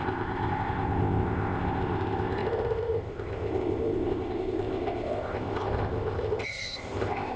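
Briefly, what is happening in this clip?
BM-21 Grad rocket-launcher truck's engine running steadily as the truck drives forward.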